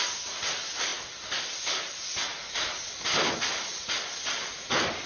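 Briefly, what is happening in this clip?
Steam locomotive moving slowly, steam hissing loudly from its open cylinder drain cocks, with knocking from the running gear.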